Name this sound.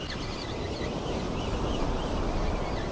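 ocean waves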